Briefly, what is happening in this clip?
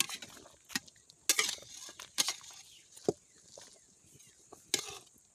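Metal spatula knocking and scraping against a steel kadhai as taro-leaf rolls are turned in it: a handful of separate clinks and scrapes, spaced irregularly.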